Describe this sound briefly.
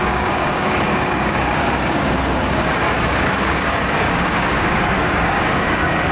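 Fire engines in a slow procession. First comes a dense, loud wash of noise with a deep truck-engine rumble that builds as a truck draws near.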